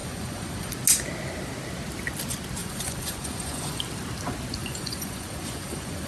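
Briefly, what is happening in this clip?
A small plastic toy figure is handled in a ceramic bowl of nail polish remover. Faint clicks and small liquid sounds.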